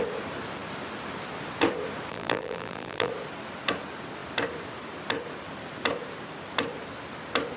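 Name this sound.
hammer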